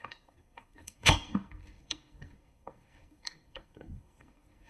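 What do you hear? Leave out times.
Metal clicks and clinks of a small screwdriver and the shift lever working against the GM steering column's shift-lever tension spring, compressing the spring to fit the lever.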